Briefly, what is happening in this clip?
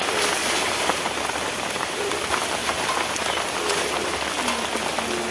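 Rain falling on open paved ground: a steady, even hiss of drops.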